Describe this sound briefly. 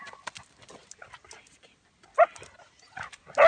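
A dog whining in thin, high tones.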